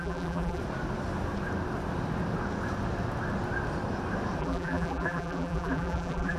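Steady low rumble of a motor cruiser's engines idling past on the water, mixed with wind noise on the microphone.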